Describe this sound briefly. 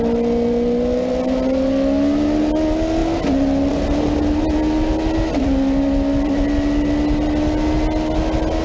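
Onboard sound of a Legends race car's Yamaha 1250 cc four-cylinder motorcycle engine under racing load.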